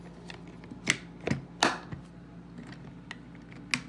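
Black Plano hard plastic pistol case being closed: a series of sharp plastic clicks and knocks, about six in all, as the lid is pressed down and the latches are snapped shut.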